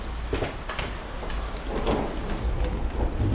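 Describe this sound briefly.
Thunderstorm.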